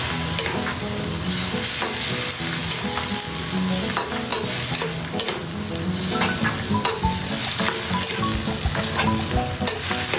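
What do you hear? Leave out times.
Pork intestine stir-frying in a pan: steady sizzling, with the knocks and scrapes of a utensil stirring it.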